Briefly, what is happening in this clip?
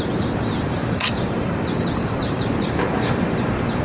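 Outdoor background rumble beside a railway line.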